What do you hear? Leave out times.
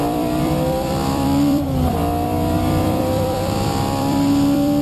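Opel Kadett 2.0E rally car's four-cylinder engine heard from inside the cabin, revving hard and rising in pitch through the gears, with a drop in pitch at each upshift.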